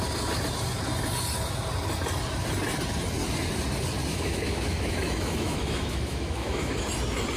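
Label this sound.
freight train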